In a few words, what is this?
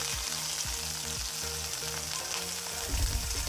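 sizzling butter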